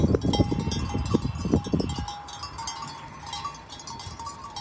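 Many small livestock bells on a grazing flock, clinking and ringing irregularly. A low rumble runs under them for about the first two seconds.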